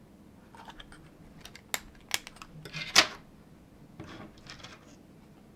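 3D-printed red PLA parts and their kit card being handled: a run of small plastic clicks and rattles with a few sharp snaps, the loudest about three seconds in.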